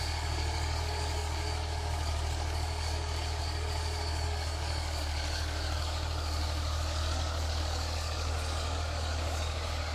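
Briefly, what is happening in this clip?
Fiat 480 tractor's three-cylinder diesel engine running steadily while pulling a cultivator through the soil.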